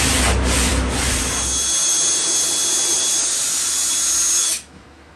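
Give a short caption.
DeWalt cordless drill driving wood screws through wooden rails in two runs with a steady high whine.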